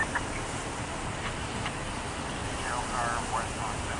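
Ford Police Interceptor Utility SUVs driving past one after another: a steady low rumble of engines, tyres and wind. Voices of bystanders come through briefly about three seconds in.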